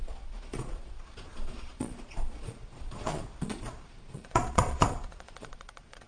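Footsteps climbing wooden stairs, irregular thuds. About four and a half seconds in come three loud knocks on a door in quick succession.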